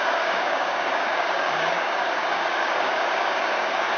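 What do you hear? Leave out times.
Diesel engine of a large Fendt tractor running steadily under load as it pulls a plough through waterlogged mud.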